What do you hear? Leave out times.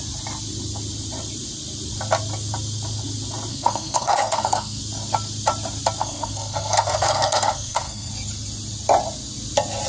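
Thin metal stove panels clinking, tapping and scraping as they are handled and slotted together into a small rocket stove.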